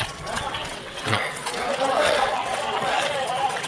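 Hurried running footsteps on a street, with raised voices calling out in the second half.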